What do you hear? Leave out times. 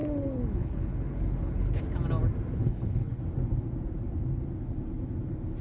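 Road noise inside a moving car's cabin at highway speed: a steady low rumble of tyres and engine.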